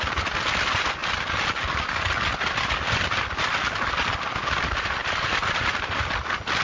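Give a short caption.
Motorcycle riding at highway speed: a steady rush of wind and road noise with a low rumble underneath.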